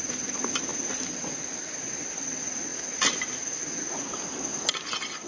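A steady high insect drone, like crickets or cicadas, with a few sharp clicks or knocks; the loudest knock comes a little over two and a half seconds in.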